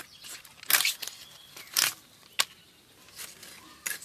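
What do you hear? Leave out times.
A large river fish being cut into steaks on a bonti, an upright curved blade held down at the cutter's feet. The blade gives irregular sharp clicks and short scrapes as it cuts through the fish.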